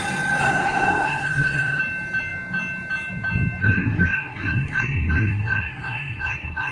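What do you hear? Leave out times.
Comeng electric suburban train accelerating away past the camera.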